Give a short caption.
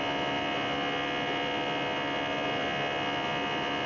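Airliner's jet engines and airflow heard from inside the passenger cabin: a loud, steady drone with several steady whining tones over a continuous hiss.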